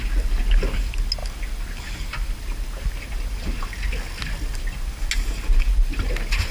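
Water lapping against the hull of a small aluminium boat at sea, under a steady low rumble, with a few sharp clicks and knocks scattered through.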